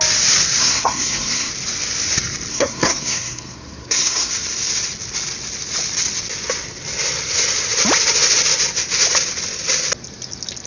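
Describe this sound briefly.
Water running and pouring with splashes and a few light knocks, in several short edited segments.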